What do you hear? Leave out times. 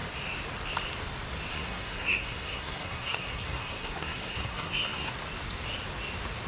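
Night chorus of crickets: a steady high-pitched trill.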